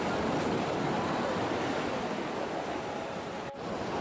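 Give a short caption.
Sea surf breaking and washing around large rocks.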